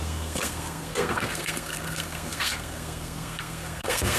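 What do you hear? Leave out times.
Water splashing and pouring in a basin as water spinach is washed by hand.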